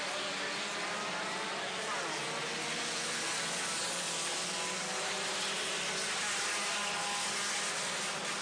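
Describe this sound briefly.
A field of four-cylinder enduro race cars running together, many engines blending into one steady, dense drone.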